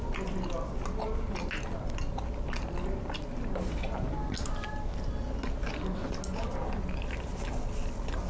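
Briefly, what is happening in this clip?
A man biting and chewing egg-coated paratha close to the microphone: many short mouth clicks and smacks.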